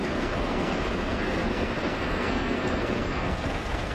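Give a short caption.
Sugar beet cleaner-loader at work: its engine running with the steady rattle of the chain conveyor carrying beets up the boom and dropping them into a truck's tipper trailer.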